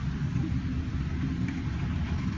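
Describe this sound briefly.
Steady low rumble of a corn combine harvester running as it works through the field.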